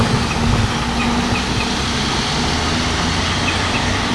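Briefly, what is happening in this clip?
Street traffic.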